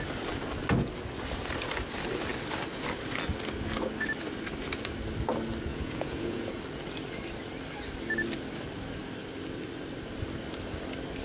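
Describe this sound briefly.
Night insects calling: one steady high-pitched trill through most of the stretch, with scattered sharp clicks and knocks.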